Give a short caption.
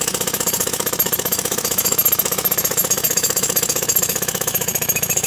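Handheld demolition hammer running continuously, its chisel bit hammering rapidly into a reinforced-concrete bridge deck and breaking the concrete away from the steel rebar.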